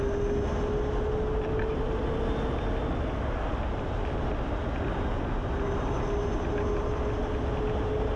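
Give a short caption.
Heavy wind noise on the microphone of a Ryvid Anthem electric motorcycle on the move.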